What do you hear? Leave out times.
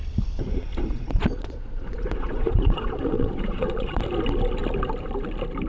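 Underwater sound of a scuba diver's exhaled bubbles gurgling steadily.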